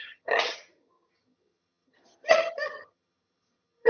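Short breathy bursts of a person's voice, two in the first second, then a brief voiced sound about two and a half seconds in.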